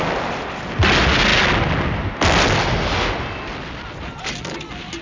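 Artillery guns firing: two heavy blasts about a second and a half apart, each trailing off in a long rumble that fades away near the end.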